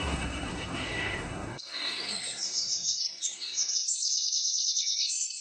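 Steady traffic-like outdoor hum for about the first two seconds, then an abrupt cut to songbirds singing: rapid high chirps and fast trills, one long trill about four seconds in.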